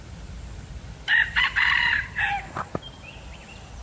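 Red junglefowl cock crowing once: a short crow broken into about four clipped parts. A single sharp click follows just after.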